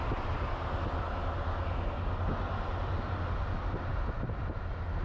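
Steady road and wind noise of a moving car, with a deep rumble underneath.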